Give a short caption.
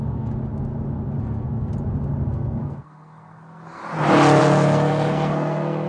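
2015 Subaru STI's turbocharged 2.5-litre flat-four running through a stainless steel 3-inch turbo-back exhaust.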